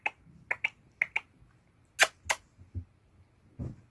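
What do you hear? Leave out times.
Black Oriental kitten grooming itself.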